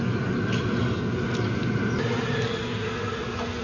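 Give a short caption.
Pellet grill's combustion fan running, a steady low hum with a faint higher whine above it.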